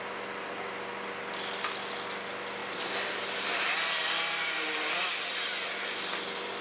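A chainsaw cutting through branches of a snow-laden tree, its pitch wavering as it works, in two stretches from about three seconds in and again near the end. Under it, the steady hum of the turntable ladder truck's engine running.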